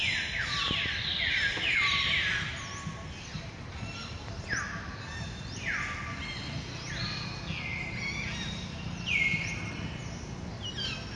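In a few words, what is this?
bird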